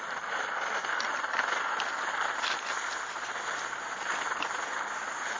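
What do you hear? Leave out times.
PAK-COOK camp stove, a clone of the SVEA 123R liquid-fuel stove, burning steadily under a pot with an even rushing hiss, with a few faint ticks.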